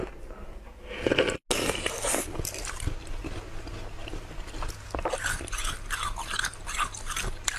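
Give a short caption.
Close-up biting and chewing of a block of frozen milk ice: rapid, dense crunching and cracking.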